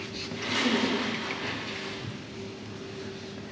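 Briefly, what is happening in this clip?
Marker scratching on a whiteboard in several short strokes.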